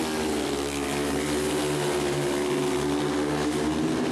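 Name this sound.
speedway motorcycle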